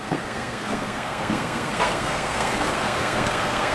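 Steady rain heard from inside the house, a soft even hiss with a few faint taps.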